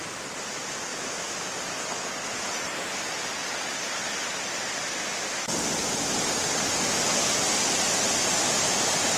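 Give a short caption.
Ocean surf breaking and foamy water washing up over sand and rocks, a steady rush.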